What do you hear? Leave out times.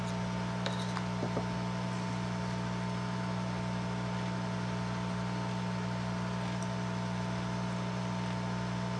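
Steady hum of bench equipment with several fixed pitches.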